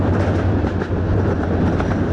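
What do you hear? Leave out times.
Wheels of a moving passenger train rolling on the rails, heard from a carriage window: a steady rumble with the clickety-clack of wheels over rail joints.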